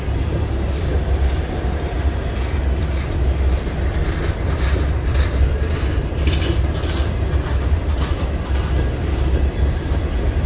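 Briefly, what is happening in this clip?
A CSX freight train of empty stone hoppers and gondolas rolling past: a steady low rumble of wheels on rail.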